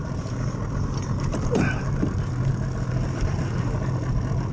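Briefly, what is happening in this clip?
Boat's outboard motor running steadily with a low hum.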